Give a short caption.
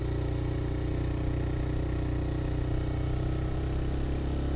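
Single-cylinder engine of a TVS Raider 125 motorcycle running at a steady speed.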